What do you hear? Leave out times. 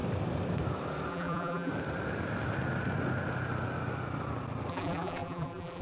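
Motorcycle engine running steadily while riding at road speed, heard from a helmet-mounted camera, with a faint whine that rises a little and falls back.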